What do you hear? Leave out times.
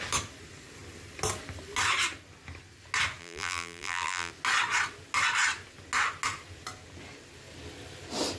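Metal spoon scraping and stirring chopped vegetables in a stainless-steel kadai: a run of short, irregular scrapes against the pan, over the faint sizzle of the vegetables frying.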